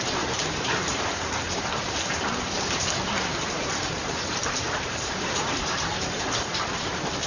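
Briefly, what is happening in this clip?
Steady rain falling on a surface, a constant hiss with many small drop ticks.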